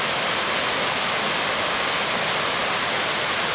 撒固兒瀑布, Xiulin Township - waterfall
waterfall
Zoom H2n MS+XY +Sptial Audio